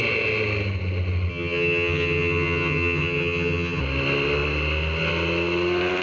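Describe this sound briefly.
Onboard sound of a YCF 125cc four-stroke single-cylinder pit bike engine at racing pace.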